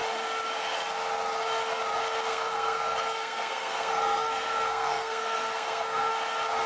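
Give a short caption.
Hand-held electric mixer running steadily at a constant pitch, its twin beaters whipping egg whites in a glass bowl into stiff peaks.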